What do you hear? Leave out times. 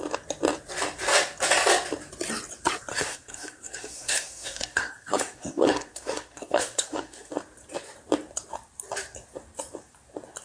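Clay pieces coated in wet clay paste being bitten and chewed: a run of sharp, irregular crunches with short pauses between bites.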